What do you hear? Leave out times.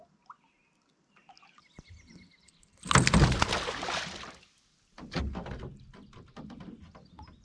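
Water splashing and knocks around a canoe while fishing, in separate bursts.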